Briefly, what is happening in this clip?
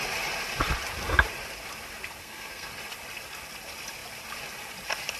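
Sea water splashing and lapping beside an outrigger boat as a hooked swordfish struggles at the surface.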